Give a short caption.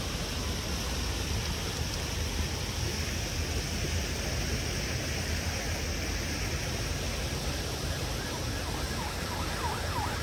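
City street ambience of steady traffic rumble and hiss.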